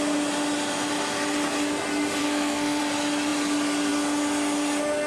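CNC router spindle cutting a wooden furniture panel: a steady tone over a broad rushing noise, the tone cutting out just before the end.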